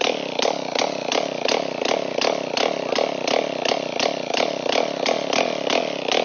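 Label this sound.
mower engine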